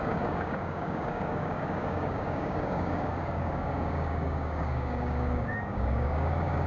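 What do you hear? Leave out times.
Bulldozer's diesel engine running steadily at working revs.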